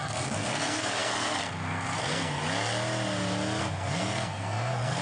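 Monster truck engines revving hard, the throttle rising and falling again and again as the trucks race, over a steady rush of noise. A steady high whine is held for about a second near the end.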